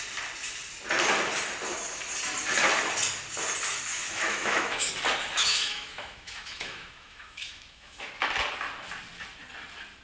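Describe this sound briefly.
Electrical wires being pulled by hand through ceiling conduit: irregular bursts of scraping and rustling.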